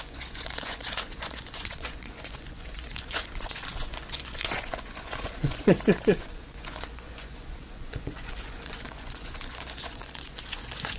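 Trading-card pack wrapper crinkling and tearing as it is handled and opened by hand, a run of irregular crackles that is loudest near the end.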